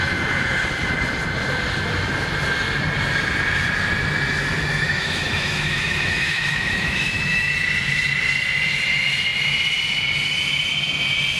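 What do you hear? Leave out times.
English Electric Canberra's Rolls-Royce Avon turbojet spooling up just after a cartridge start.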